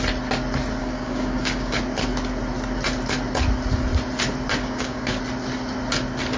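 A deck of tarot cards being shuffled: a long run of soft, irregular card clicks and snaps, over a faint steady hum.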